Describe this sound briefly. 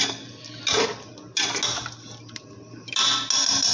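Metal ladle scraping and clattering against the inside of an aluminium pressure cooker while stirring chicken pieces as they fry in oil.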